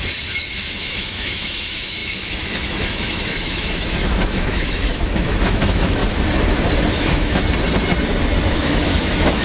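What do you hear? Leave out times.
Freight train of boxcars and tank cars rolling past at close range: steel wheels clacking over the rail joints over a steady rumble, with a thin high wheel squeal at times.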